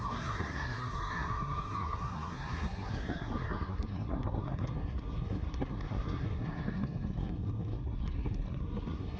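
Euromir steel roller coaster train running at speed: a steady rumble of wheels on track mixed with wind buffeting the on-ride microphone. Over the first three seconds or so there are a few high wavering sounds, rising and falling, plus scattered clicks and rattles.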